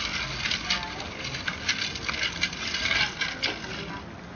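Ice cubes clinking against glass as a small glass flask of hot coffee is stirred and swirled in a bowl of ice water to cool it. The rapid, irregular clinks stop about four seconds in.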